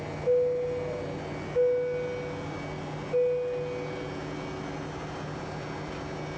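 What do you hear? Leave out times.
Steady drone of a jet airliner's cabin in flight.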